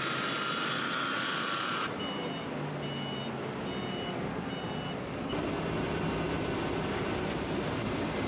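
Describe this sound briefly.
The jet engines of a C-17 cargo plane run with a steady whine as it taxis.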